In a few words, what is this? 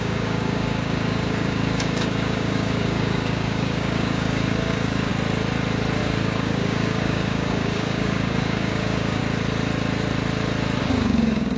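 lawn tractor engine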